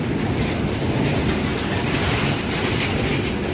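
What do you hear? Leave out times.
Covered goods wagons (BCNHL type) of a freight train rolling past close by: a steady, loud rumble with the clatter of wheels over the rail joints.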